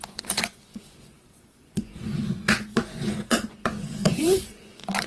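Clicks and taps of card stock and craft tools being handled on a work surface: a few near the start, then a busier run of them from about one and a half seconds in.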